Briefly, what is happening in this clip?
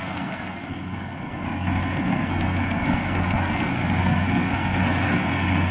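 Kubota DC-70 Plus rice combine harvester running steadily: diesel engine and machinery.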